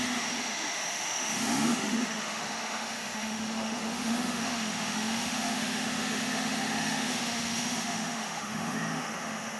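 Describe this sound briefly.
Off-road 4x4's engine running, its pitch rising and falling again and again as the throttle is worked.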